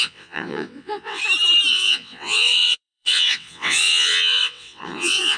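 A piglet squealing repeatedly: about six loud, high-pitched squeals, each under a second long, with short pauses between them.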